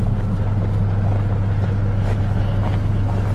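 Mazda CX-5 SUV engine running steadily at light throttle as the vehicle crawls slowly up a gravel slope, a low even hum with a few faint crunches from the tyres on gravel.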